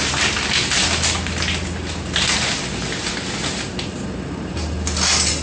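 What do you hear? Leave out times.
Crinkling plastic spaghetti package handled and rustled as dry spaghetti is pulled out, with the dry strands clattering into a pan of water.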